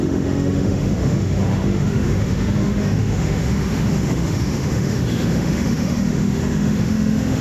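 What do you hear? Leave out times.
Street traffic: motorcycle and car engines running, a steady low drone whose pitch rises and falls.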